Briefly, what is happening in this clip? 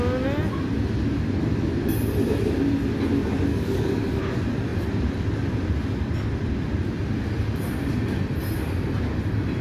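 Freight train of gondola cars rolling past, with a steady rumble of wheels on the rails.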